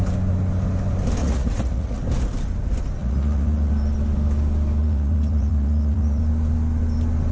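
Truck engine droning steadily inside the cab while driving, with road noise. About three seconds in, the engine note changes and settles lower and steadier.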